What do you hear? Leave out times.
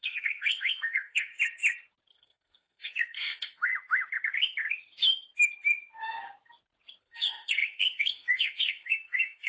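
Cucak ijo (green leafbird) singing.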